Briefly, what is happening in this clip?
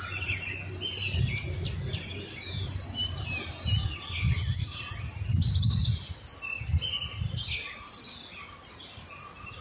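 Forest birds chirping and calling, with a few low thumps under them.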